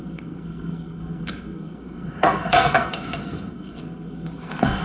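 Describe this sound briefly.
A table knife spreading cream cheese on a toasted bagel with faint soft scrapes.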